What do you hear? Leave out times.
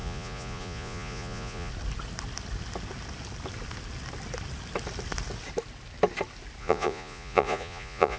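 Wood fire crackling over a steady low rush.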